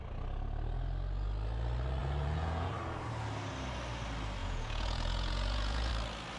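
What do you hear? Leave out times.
Heavy diesel farm-vehicle engine revving as it pulls away.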